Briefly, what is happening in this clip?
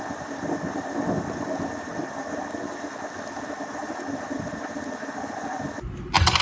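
Small plastic parts and a metal Allen key being handled: light clicking and scraping as a screw is worked into a 3D-printed plastic bed pull.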